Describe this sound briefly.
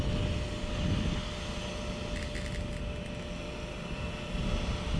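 A steady motor hum over low rumbling noise.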